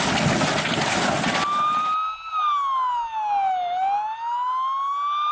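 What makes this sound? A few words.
siren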